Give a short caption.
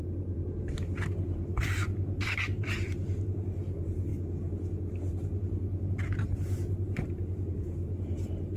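Soft sourdough dough being stretched, folded and pressed by hand on a floured plastic cutting board: scattered soft pats, squishes and rubs.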